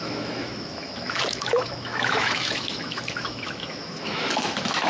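Water trickling and splashing around a kayak, with a few short splashes, the loudest about one and a half seconds in and another cluster near the end.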